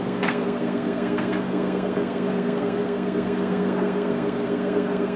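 A steady low electrical hum with a few fixed tones, with a short light tap about half a second in and fainter ones soon after as strips of raw goose meat are handled on a metal baking sheet.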